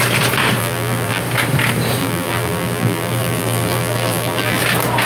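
Pot of seafood-boil broth bubbling: scattered small pops and clicks, the loudest about half a second in, over a low steady hum.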